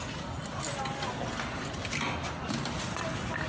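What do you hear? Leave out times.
A few sharp metallic clicks and knocks from someone handling a charcoal grill, scattered over a steady low rumble.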